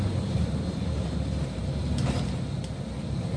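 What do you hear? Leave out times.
Interior of a moving city bus: steady low engine and road rumble, with a few sharp knocks from the body.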